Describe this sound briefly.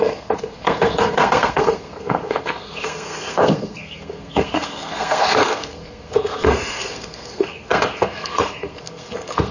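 Metal parts of an ATV transmission being handled during disassembly: irregular clinks, taps and scrapes of bolts and the shaft against the metal gearbox case.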